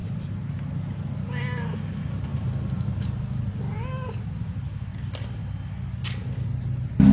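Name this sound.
cat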